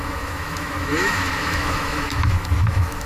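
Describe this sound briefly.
Snowmobile engine running hard at high revs, with a few brief dips in pitch.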